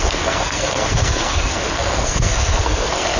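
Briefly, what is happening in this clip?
Shallow stream flowing over rocks, a steady trickling wash of water.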